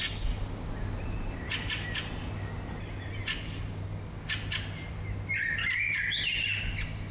Soundscapes > Nature
A beautiful morning concert by birds - 16.04.2017 - Haar - Germany
A wonderful morning concert of blackbirds, crows, magpies, sparrows, and other birds in a park at a psychiatric hospital in Haar near Munich. I placed it on the terrace during my night shift and did some light post-processing -I removed a few background noises and increased the level slightly to hear the other birds in the background a little bit better. The recording was made on April 16, 2017, between 5 and 6 a.m. Sometimes you can faintly hear the cars of the staff arriving for the early shift. At other times, it sounds more like wind. After about 30 minutes, a little rain starts occasionally. I haven't edited it otherwise, so you can enjoy the entire concert. Enjoy! If anyone would like to send me the results of their use of this unique avian concert, I would be delighted. If not, that's perfectly fine too. All the best and enjoy the sounds of these lovely birds.
Field-Recording, Birdsong, Birds, Peaceful, Blackbird, Park, Nature, Morning